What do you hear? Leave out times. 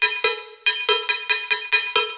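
Cowbell loop from a sample pack playing on its own: sharp metallic strikes in an uneven repeating pattern, some louder than others.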